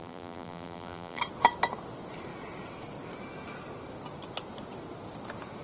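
A quick cluster of ringing clinks about a second in, a steel camp mug knocking against a French press, then a few lighter clicks as the press is handled.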